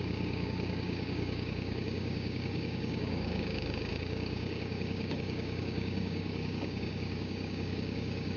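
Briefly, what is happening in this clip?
1981 Ford 555 backhoe's engine running steadily from the operator's seat while the boom and ditching bucket dig. Its low note shifts a few times as the hydraulics take load.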